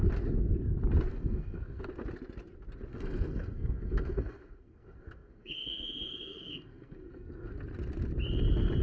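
Helmet-camera rumble and rattle of a downhill mountain bike riding fast over concrete paths and steps, dropping away briefly about four and a half seconds in. Twice, about five and a half seconds in and again near the end, a long, high, steady whistle-like tone sounds for about a second.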